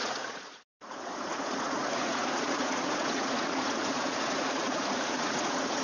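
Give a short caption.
Water of a stream flowing in a steady, even rush.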